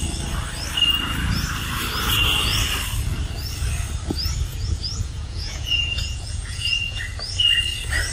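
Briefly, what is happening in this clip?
Birds calling.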